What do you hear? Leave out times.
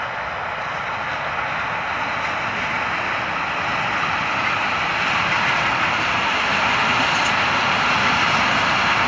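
Freight train of covered wagons behind a Škoda class 44 electric locomotive rolling past on the rails.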